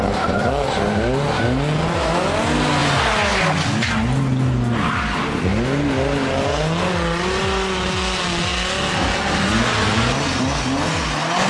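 Classic rally car's engine driven hard through a hairpin, its note rising and falling repeatedly as the revs climb and drop, with tyres scrubbing on the tarmac.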